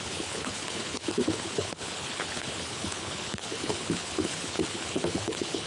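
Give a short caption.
Steady rain falling on tropical forest, a constant hiss with many heavy drops landing close by in an irregular patter.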